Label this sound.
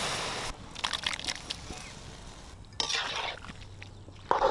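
frying pan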